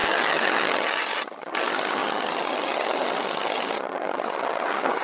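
M134 minigun firing from a UH-1Y Huey's door mount in two long bursts. The first stops about one and a half seconds in; the second starts a moment later and stops about four seconds in. Helicopter rotor and engine noise runs under the bursts and carries on after them.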